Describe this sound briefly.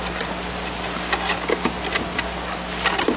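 Irregular light clicks and taps of plastic and metal as the Panasonic Toughbook CF-30's display assembly is handled and laid over the laptop's rear cabinet, over a faint steady electrical hum.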